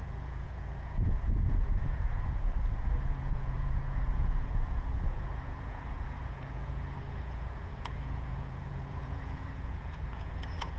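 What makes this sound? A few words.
wind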